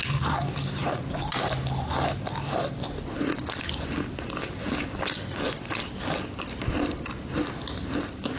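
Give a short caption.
Edible clay (nakumatt) being chewed right at a clip-on microphone: a steady run of sharp, crisp crunches, mouth-close.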